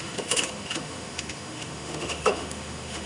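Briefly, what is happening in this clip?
A few light, scattered metallic clicks and taps as new brake pads are pushed into place in a front brake caliper bracket.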